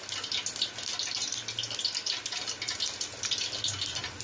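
Breaded potato-and-cheese stuffed bread sandwiches frying in hot oil: a dense, steady crackling sizzle, over a low hum.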